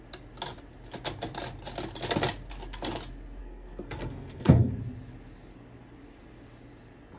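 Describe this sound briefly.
Hands handling fabric and small sewing tools on a tabletop.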